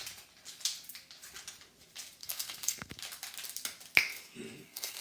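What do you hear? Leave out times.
Foil wrapper of a Pokémon Sword & Shield booster pack crinkling and crackling in a boy's fingers as he struggles to get it open.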